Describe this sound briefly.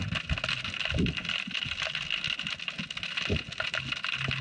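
Underwater crackle typical of snapping shrimp: a steady, dense field of tiny clicks heard through a submerged camera, with a few dull low thumps along the way.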